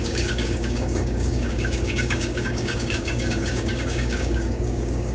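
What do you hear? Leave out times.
Neem oil, surfactant and water being swirled in a plastic bottle to work them into an emulsion: a steady, faint liquid swishing with small irregular splashes and ticks, over a constant low hum.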